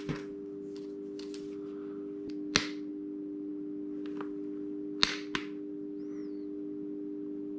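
Sharp clicks and taps of hard plastic as an Airflaps goggle-vent bracket is handled and pressed onto a motocross helmet shell, the loudest about two and a half seconds in and about five seconds in, over a steady low hum.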